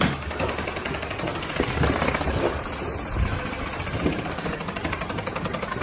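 Battery-powered fuzzy toy ball's vibration motor running, a fast steady rattling buzz as the toy is set off.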